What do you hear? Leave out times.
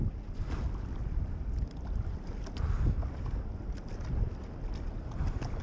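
Rushing whitewater around a kayak in a fast, high river rapid, with scattered splashes from paddle strokes and the hull through the waves. Wind buffets the microphone in gusts, adding a heavy, uneven low rumble.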